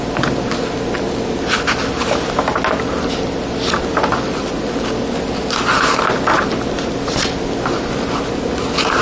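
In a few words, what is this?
magazine pages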